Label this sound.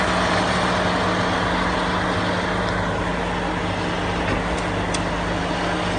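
SUV engine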